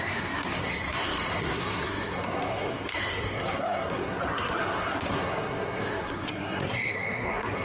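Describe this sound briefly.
Badminton rally in a large hall: rackets hitting the shuttlecock, sharp cracks at irregular intervals over a bed of voices.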